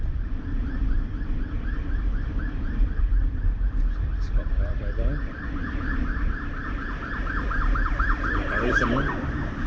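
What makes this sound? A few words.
siren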